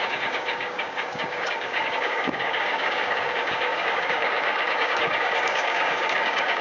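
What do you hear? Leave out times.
Waterjet-propelled coast guard patrol vessel running under power.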